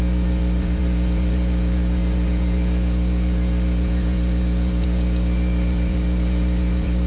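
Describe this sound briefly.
Steady electrical mains hum: a low, unchanging drone with a stack of buzzy higher overtones above it, and nothing else.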